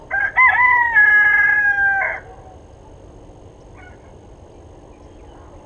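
Rooster crowing once: a single crow of about two seconds, starting just under half a second in, with the long held last note sagging slightly in pitch.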